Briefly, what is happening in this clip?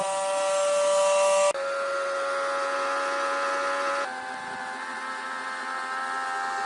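Motorcycle engine sound, a steady buzzing run.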